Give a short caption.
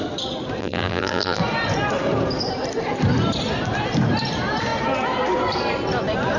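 Live basketball game sound in a gym: a basketball dribbling on the hardwood floor, sneakers squeaking, and indistinct voices of players and spectators echoing around the hall.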